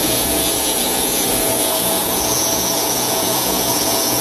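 Kärcher K3 Follow Me electric pressure washer running at its hard, full-power setting: a steady motor whine under the hiss of the water jet spraying a car tyre and alloy wheel.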